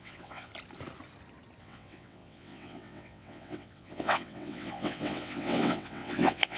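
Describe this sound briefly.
Twigs and leaves crackling and snapping as branches are pushed aside, with scattered sharp clicks.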